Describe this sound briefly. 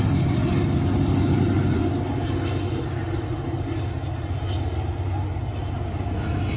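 Diesel locomotives and cars of a passing freight train.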